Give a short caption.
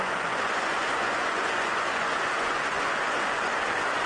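A packed hall of parliamentarians applauding in a standing ovation: dense, steady clapping without a break.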